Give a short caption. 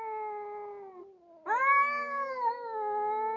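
Domestic cat yowling at another cat in a face-off.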